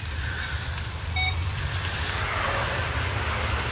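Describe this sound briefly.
Outdoor woodland ambience: a steady low rumble, like wind on the microphone, under a faint even hiss, with no distinct events.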